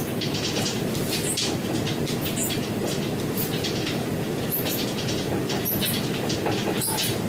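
Steel power-tower dip station squeaking and creaking under a person's bodyweight during dip reps: short high squeaks and clicks at irregular intervals, over a steady low hum.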